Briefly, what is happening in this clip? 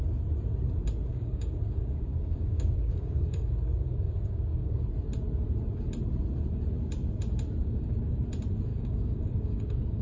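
Steady low rumble of a large vehicle's engine and tyres on the road, heard from inside the cab while cruising on a highway, with scattered faint ticks and rattles.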